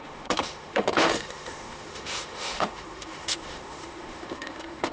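A few sharp clicks and knocks, the loudest a cluster about a second in and another pair near the end.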